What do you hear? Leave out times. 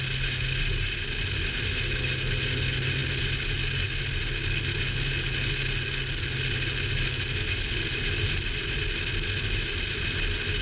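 Car driving steadily along at speed: engine and tyre noise heard by a camera mounted on the outside of the car's body, with wind on the microphone.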